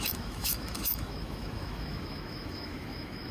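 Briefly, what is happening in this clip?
An insect chirping in a steady run of short, high pulses, with a low rumble underneath.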